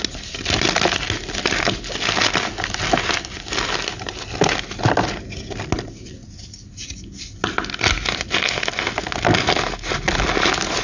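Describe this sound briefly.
Blocks of reformed gym chalk crushed and crumbled by hand: dry crunching and crackling in bouts, with short pauses and a few louder snaps as pieces break.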